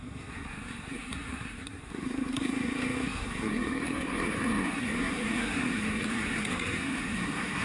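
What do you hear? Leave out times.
Motorcycle engine and wind rush picked up by a helmet-mounted camera while riding.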